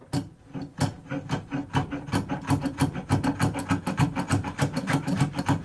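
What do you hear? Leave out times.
Spokeshave shaving a wooden chair rail in rapid short scraping strokes, levelling a high spot left by a badly aligned earlier repair.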